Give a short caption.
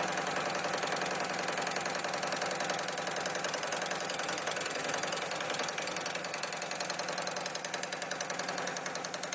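Air-lift Pullmax reciprocating machine running beading dies at slow speed and long stroke, its ram working rapidly and evenly on 18-gauge steel sheet as a test bead is formed.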